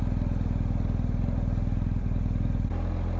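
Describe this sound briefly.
Motorcycle engine running steadily under way.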